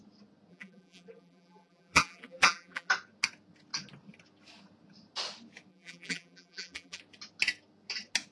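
Plastic latches on the rear panel of a Xerox Phaser 3052 / WorkCentre 3215 toner cartridge being worked loose and unsnapped: a string of irregular sharp plastic clicks and snaps, the loudest about two seconds in.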